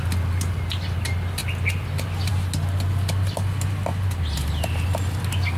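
Wooden pestle pounding in a wooden mortar: short, irregular wooden knocks, roughly one or two a second.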